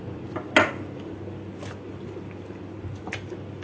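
Hand squishing and kneading fish fillets in a wet green herb-and-egg paste in a bowl, with three sharp clicks, the loudest about a second in.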